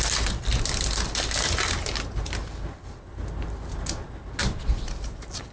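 Foil wrapper of a trading-card pack crinkling and tearing as it is ripped open, then fainter scattered ticks as the stack of cards is handled.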